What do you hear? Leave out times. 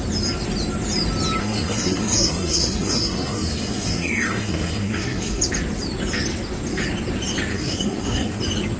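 Small birds chirping around the tree, many short high notes scattered throughout.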